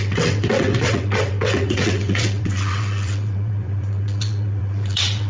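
Metal scoop scraping and clicking against the inside of a mixing bowl, gathering up the last of the muffin batter: a quick, irregular run of scrapes for about three seconds, then one sharp knock near the end. A steady low hum runs underneath.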